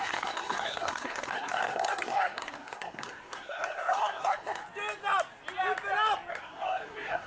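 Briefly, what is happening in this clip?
Several voices shouting and calling at once across a Gaelic football pitch.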